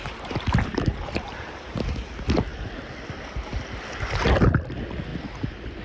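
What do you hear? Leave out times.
Wind buffeting the microphone over rushing, splashing sea water, as on a small boat out at sea.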